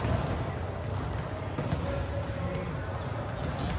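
Volleyballs being hit and bouncing on a hard gym floor: scattered sharp impacts that echo in a large sports hall, over a steady background of voices.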